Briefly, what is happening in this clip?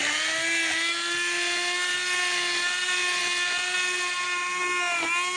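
Hand-held immersion blender running in a pot of cooked pumpkin and stock, puréeing it into soup.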